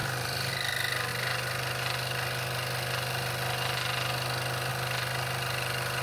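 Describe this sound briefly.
Scroll saw running steadily with its blade cutting through a wooden blank, a constant motor hum with the blade's rapid chatter.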